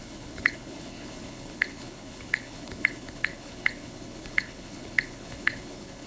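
Key-press clicks from a Samsung Galaxy Tab 2 10.1's on-screen keyboard as a word is typed letter by letter: ten short, sharp ticks at an uneven typing pace, over a faint steady hum.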